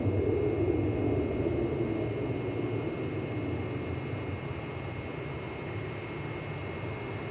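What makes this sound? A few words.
diesel locomotive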